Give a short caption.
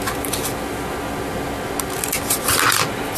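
Small handling noises of yellow Tamiya masking tape being worked around a small clear plastic kit part.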